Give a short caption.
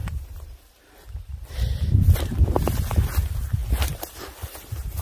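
Low wind rumble on the microphone, rising and falling in gusts, with scattered light clicks and rustles of footsteps through brush.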